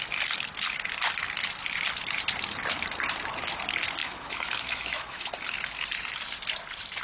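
A stream of water from a garden hose splashing onto grass, with irregular splashes and slaps as a small dog bites at the jet.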